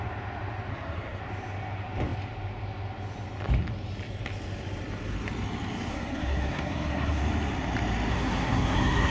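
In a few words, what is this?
truck engine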